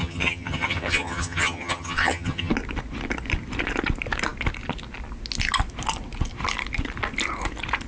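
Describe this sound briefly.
Close-miked eating of chewy Korean rice cake (tteok): a steady run of biting and chewing with many quick, irregular mouth clicks.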